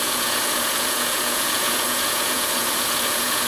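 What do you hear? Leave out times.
Taurus ring saw running, its water-cooled diamond ring blade grinding through a piece of glass: a steady hiss with a faint low hum underneath.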